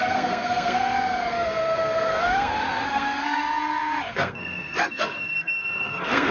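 FPV racing quadcopter's brushless motors and propellers whining in flight, the pitch drifting with throttle, with wind noise on the onboard microphone. About four seconds in the throttle is chopped and blipped, giving a few quick rising and falling sweeps, before the steady whine picks up again near the end.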